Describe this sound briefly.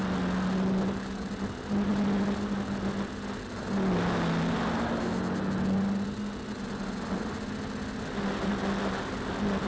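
RC Logger Eye One Xtreme quadcopter's electric motors and propellers buzzing in flight, heard from on board: a steady hum that wavers in pitch with throttle.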